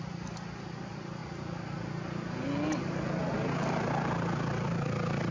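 A motor engine hum runs steadily and grows louder about two and a half seconds in.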